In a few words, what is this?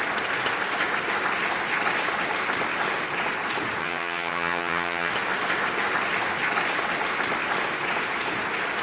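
applause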